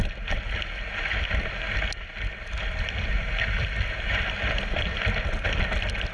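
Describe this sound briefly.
Dog sled gliding over a snowy trail: the runners give a steady hiss and rumble on the snow, with scattered small clicks and knocks from the sled, and wind on the microphone.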